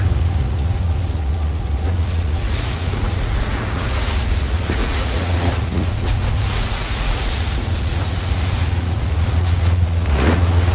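Rustling and crinkling of a reflective emergency survival tent's material as a person moves about inside it, in uneven swells, over a steady low rumble.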